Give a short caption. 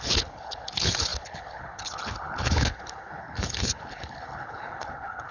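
Handling noise on a handheld phone's microphone: irregular clicks, scrapes and crackles, thickest through the first two-thirds, over a faint steady background hiss.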